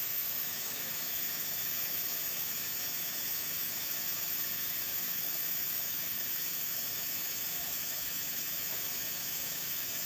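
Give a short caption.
Haas VF-0E CNC vertical mill running a program, its spindle milling a block clamped in a vise, heard as a steady hiss with a faint low hum.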